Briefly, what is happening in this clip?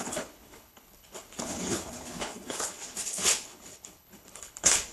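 A large cardboard shipping box being opened by hand: irregular scraping and rustling of the cardboard and its packing tape. Two sharper rips or knocks stand out.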